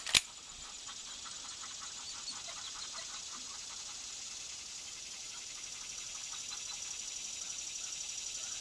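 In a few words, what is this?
dog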